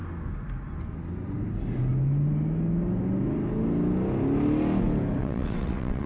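6.2-litre LT1 V8 of a 2018 Camaro SS 1LE, heard from inside the cabin, pulling as the car accelerates. Its note rises steadily in pitch and gets louder from about one and a half seconds in.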